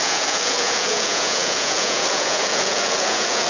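Steady rushing and splashing of water churned up by water polo players swimming hard, filling a tiled indoor pool hall.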